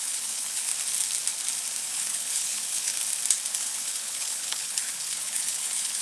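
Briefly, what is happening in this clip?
Sweet shrimp heads sizzling as they roast crisp on aluminium foil in a hot pan: a steady high hiss with scattered sharp crackles.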